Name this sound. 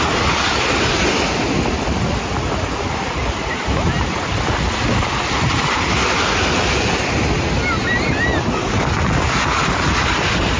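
ocean waves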